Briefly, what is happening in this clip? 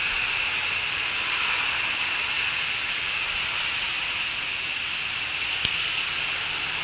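Steady high hiss.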